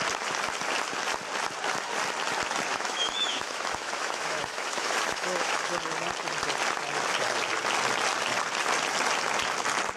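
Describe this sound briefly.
Large audience applauding steadily.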